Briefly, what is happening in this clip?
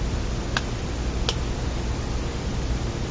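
Scattered small clicks and ticks as fingers handle the little metal parts of a Philco shadow meter (tuning meter), about eight in all at uneven intervals, over a steady low hum and hiss.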